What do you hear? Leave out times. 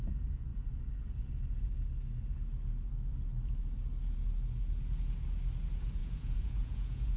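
Car driving through floodwater over the road, heard from inside the cabin: a steady low engine and road rumble.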